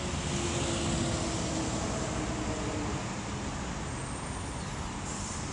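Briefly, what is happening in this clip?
Steady background road traffic noise from nearby city streets.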